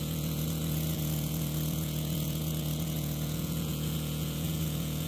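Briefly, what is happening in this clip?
Stihl KM 131 R KombiMotor's small 4-MIX engine running at a steady, unchanging speed while driving a power scythe attachment.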